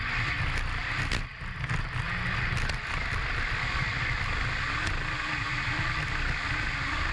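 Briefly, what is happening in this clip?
Honda CBR1000 inline-four motorcycle engine in a homemade crosskart buggy driving hard over sand. The engine pitch rises and falls with the throttle, over a constant rush of wind and tyre noise.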